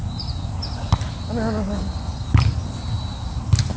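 Volleyball being struck three times in quick succession during a rally, sharp slaps of hands and forearms on the ball, the middle hit the loudest.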